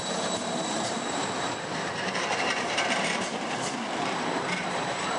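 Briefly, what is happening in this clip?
Siemens Combino low-floor tram rolling past close by, a steady rumble of steel wheels on rails.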